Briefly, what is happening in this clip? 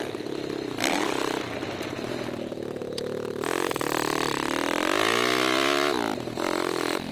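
Kawasaki KLX dirt bike's stroked single-cylinder four-stroke engine being ridden hard, revving up and dropping back again and again through the gears, heard on board.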